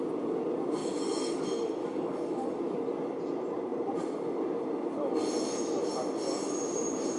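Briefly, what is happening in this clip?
Subway train running through a tunnel, heard from inside the front car: a steady rumble of wheels on rail.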